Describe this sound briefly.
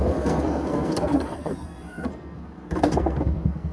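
Snowplow on a Ford F-350 pushing snow across a parking lot.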